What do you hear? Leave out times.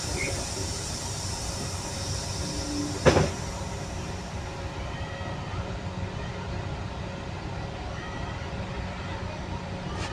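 Steady low engine rumble inside a ferry's enclosed steel car deck.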